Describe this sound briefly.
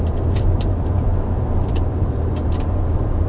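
Toyota Tundra 5.7 L V8 with a Rough Country cold air intake, heard from inside the cab while driving at light throttle, its engine note rising and falling with the throttle. A faint intake whistle at low throttle rides over the engine sound.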